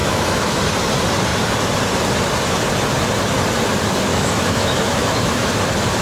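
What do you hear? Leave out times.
Waterfall cascading over rock ledges into a pool.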